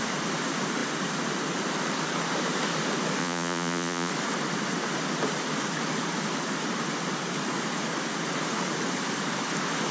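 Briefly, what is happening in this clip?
Whitewater rapids rushing around a kayak, heard close to the water, with a few sharp splashes from paddle strokes.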